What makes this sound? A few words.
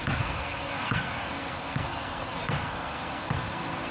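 basketball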